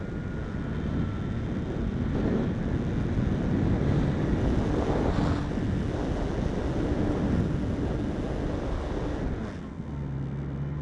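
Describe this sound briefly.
Great Planes Eagle 580's RimFire 42-50-100 brushless electric motor and propeller heard from on board in aerobatic flight: the prop hum climbs and drops in pitch as the throttle changes, with air rushing over the airframe.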